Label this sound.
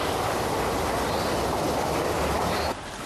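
ambient noise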